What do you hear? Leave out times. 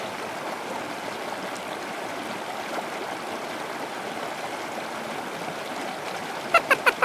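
Steady rush of water.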